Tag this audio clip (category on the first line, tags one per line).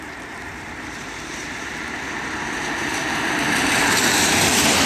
Sound effects > Vehicles
car
field-recording
tampere